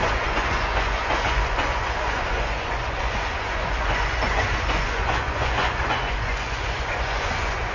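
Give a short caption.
Freight train of hopper wagons rolling past steadily, with a continuous rolling noise and the clickety-clack of wheels over the rail.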